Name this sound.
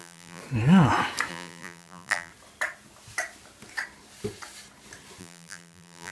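baby crawling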